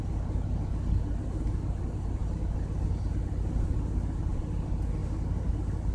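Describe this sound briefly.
Wind buffeting the camera's microphone as a thunderstorm approaches: a steady, fluttering low rumble with a few brief gust peaks.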